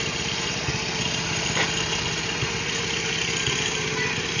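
Motorcycle engine idling steadily, a rapid even putter.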